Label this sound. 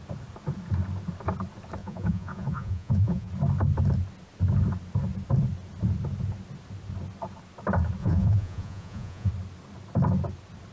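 kayak hull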